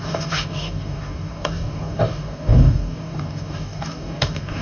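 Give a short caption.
Cardstock being handled and pressed flat on a craft mat: a few faint light taps and paper sounds.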